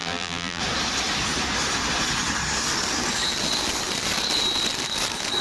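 JR Shikoku 8000 series electric limited-express train running past over a level crossing: steady, loud rumble and rattle of wheels on the rails, with a thin high squeal joining about halfway through.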